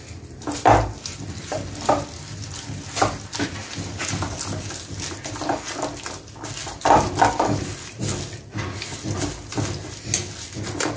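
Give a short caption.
A whisk beating a thick, lumpy semolina batter in a glass bowl: irregular clicking and tapping of the whisk against the glass.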